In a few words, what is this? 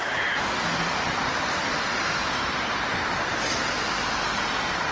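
siren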